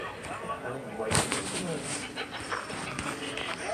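People's voices from a home-video clip, with one sharp thump about one and a half seconds in.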